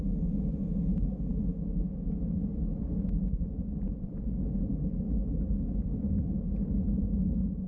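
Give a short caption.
Steady low wind rumble on the microphone with road and tyre noise from a road bicycle ridden at race speed.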